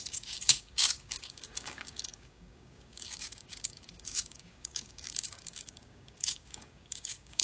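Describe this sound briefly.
A sealed plastic bag of £2 coins crinkling and tearing as it is pulled open.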